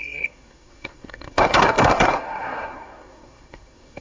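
Shot timer gives one short beep, and about a second and a half later a quick string of 9 mm Smith & Wesson M&P pistol shots is fired, all within under a second, with echo trailing off after them.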